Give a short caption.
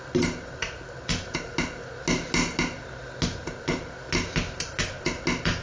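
A utensil clinking and tapping against a stainless steel mixing bowl while flour is stirred.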